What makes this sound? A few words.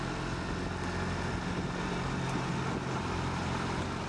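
motorboat engine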